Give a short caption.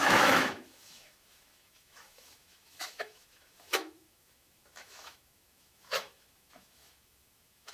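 Trowel scraping thinset mortar.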